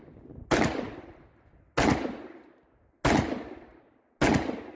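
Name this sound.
shotgun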